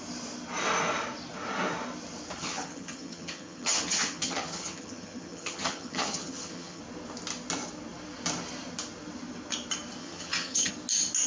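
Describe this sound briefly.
Scattered knocks and clinks of a spoon, small glass bowl and utensils on a wooden cutting board.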